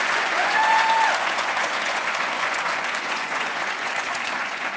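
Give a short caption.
A theatre audience applauding after a punchline.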